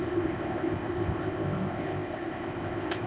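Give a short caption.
Steady hum of an electric fan.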